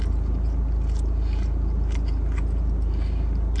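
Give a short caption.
Close-up chewing of pizza: soft biting, wet mouth clicks and smacks, over a steady low hum inside the car.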